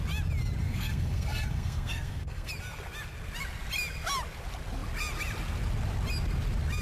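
A flock of birds calling over water: many short, rising-and-falling calls in quick succession, over a low rumble that fades somewhat midway and returns near the end.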